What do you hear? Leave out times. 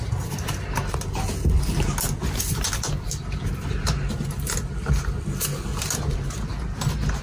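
Scattered small plastic clicks and rattles of fuel-injector wiring connectors being handled, pushed onto the injectors of a Volvo Penta marine engine and locked with their retaining clips.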